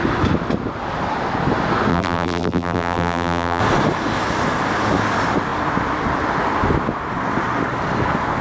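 Slow-moving Union Pacific freight train rolling past, its steel wheels clattering with irregular knocks over a steady rumble.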